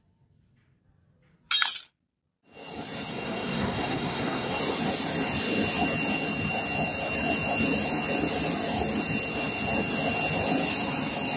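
A short loud clink about one and a half seconds in, then a small homemade forge starts up about two and a half seconds in: its fire is fanned with a steady rushing noise and a thin, steady high whine.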